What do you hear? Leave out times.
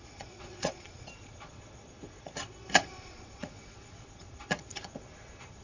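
Eating rice and curry by hand from stainless-steel plates.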